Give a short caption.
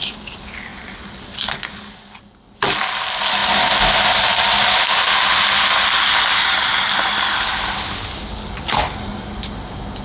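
Crepe batter sizzling in a frying pan as bubbles rise through it.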